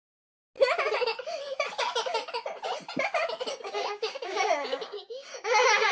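A baby laughing, a run of high giggles and belly laughs that starts about a second in and cuts off suddenly near the end.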